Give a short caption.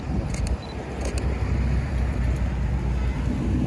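Supercar engines in city traffic.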